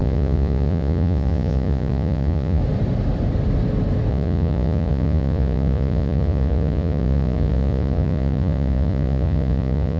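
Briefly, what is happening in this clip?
Steady roar of jet engines and rushing air heard inside an airliner's cabin on its descent to land.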